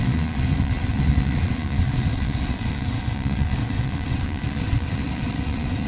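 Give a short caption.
Hydraulic power pack of a 200-ton pillar-type hydraulic press: its electric motor and pump running with a steady hum.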